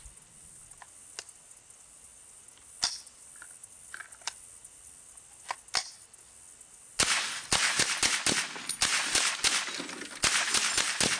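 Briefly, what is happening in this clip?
Smith & Wesson M&P15-22 semi-automatic .22 LR rifle firing.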